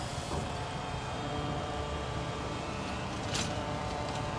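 Oil transfer pump running steadily with a hum as waste vegetable oil flows through the filter and hose into the fuel tank. One brief click about three and a half seconds in.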